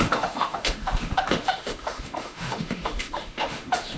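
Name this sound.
chicken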